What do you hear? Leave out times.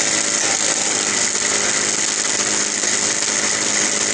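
Miniature Lutz Hielscher live-steam engine running steadily, driving a small dynamo and trip hammers through belts and reduction gearing: a steady whirring hum over a hiss, with scattered light ticks.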